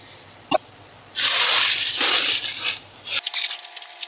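A plastic courier mailer bag rustling and crinkling as it is handled, about one and a half seconds in, after a single sharp click.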